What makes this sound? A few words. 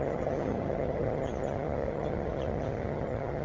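bird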